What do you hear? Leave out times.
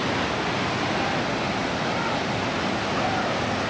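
Muddy floodwater rushing in a fast, steady torrent.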